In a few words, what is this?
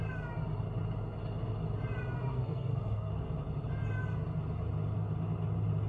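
cat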